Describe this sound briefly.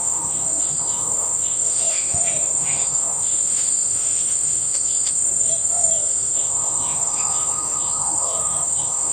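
Birds calling and chirping.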